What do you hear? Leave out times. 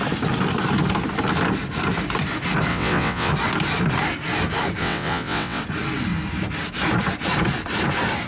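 Paper protective sheet of a diamond-painting canvas being handled and laid back over the canvas's sticky adhesive surface: a dense, rapid crackling and rustling of the paper as it is lifted, repositioned and rubbed down.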